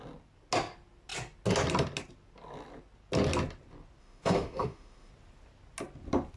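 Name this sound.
handling noise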